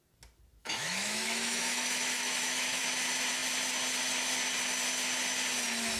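Glass-jar countertop blender switched on about a second in, its motor spinning up to a steady whine as it blends vegetable oil and chopped garlic. Near the end the pitch starts to fall as it winds down.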